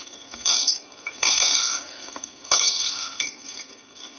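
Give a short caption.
Chopped onion, green chilli and dried kokum (sola) being squeezed and mixed by hand in a glass bowl.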